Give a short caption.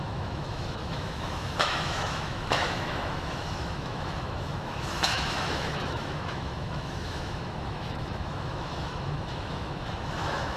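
Ice rink game sound: a steady low rumble, with a few short, sharp scrapes and clacks of skates, sticks and puck on the ice.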